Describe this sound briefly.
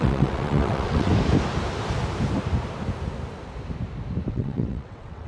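Wind buffeting the microphone over the wash of small waves breaking on a sandy beach.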